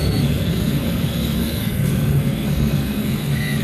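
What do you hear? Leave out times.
Steady running rumble heard inside a carriage of an electric airport express train.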